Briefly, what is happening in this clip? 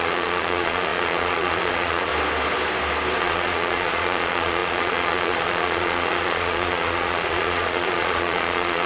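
Metal lathe running steadily while a straight knurling wheel rolls against a spinning cast aluminium bar, a steady mechanical whir with a faint whine that does not change.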